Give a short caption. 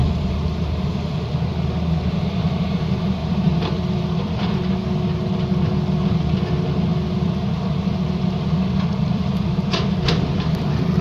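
Tata Hitachi ZAXIS hydraulic excavator's diesel engine running steadily as the machine digs and swings.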